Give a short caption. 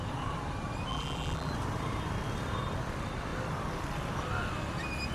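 Steady low rumble of a motorcycle ride through dense road traffic: engine and wind noise, with other motorbikes and cars running close by.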